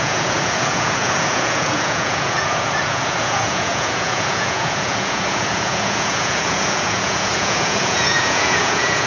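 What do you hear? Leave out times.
Passenger train coaches rolling away along the track.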